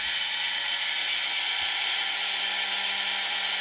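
Small yellow plastic-geared DC hobby motor running steadily at about 240 RPM, a constant whir with gear whine, its slotted encoder disk spinning on the shaft.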